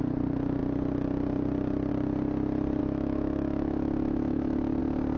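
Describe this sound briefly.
Motorcycle engine running on the road at a steady cruise, holding a nearly constant pitch.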